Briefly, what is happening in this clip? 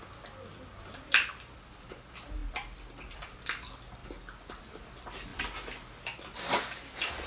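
Close-up eating sounds of someone chewing fried fish: wet mouth noises and scattered sharp clicks and smacks.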